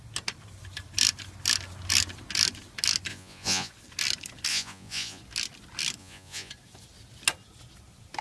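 Ratcheting wrench clicking in repeated short strokes, about two a second, as it turns a bolt on a car alternator.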